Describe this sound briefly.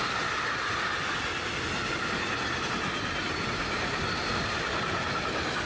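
Freight train of covered hopper and sliding-wall goods wagons rolling past at speed: a steady rolling rumble with a rapid, regular clatter of wheels over the rails.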